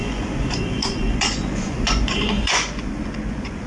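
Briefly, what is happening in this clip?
Small clicks and taps of a metal pick against a spring and the plastic frame inside a scanner's document feeder as the spring is hooked into place.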